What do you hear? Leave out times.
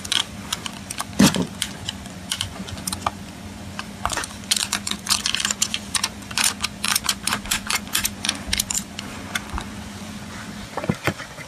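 Lego Technic plastic pieces clicking and snapping as pins and beams are pressed and fitted into place by hand: many irregular sharp clicks.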